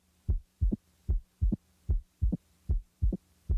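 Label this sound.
heartbeat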